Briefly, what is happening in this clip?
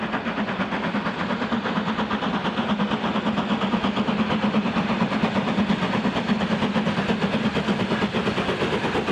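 BR Standard Class 4MT 2-6-4 tank steam locomotive approaching with a passenger train.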